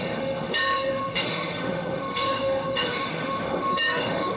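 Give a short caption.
1896 Cooke 4-6-0 steam locomotive No. 2248 rumbling past.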